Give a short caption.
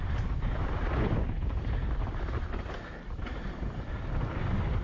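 Wind buffeting a helmet camera's microphone and the tyres of a mountain bike rumbling over a dirt and root trail at speed, with frequent knocks and rattles from the bike over bumps.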